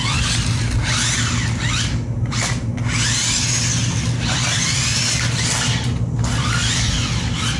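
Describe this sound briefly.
The small electric drive motors of a 4WD RC stunt car whining in a high pitch that rises and falls as the car speeds up, slows and spins, cutting out briefly each time it stops.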